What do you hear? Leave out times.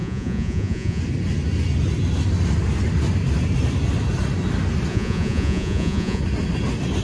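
Freight cars rolling past close by.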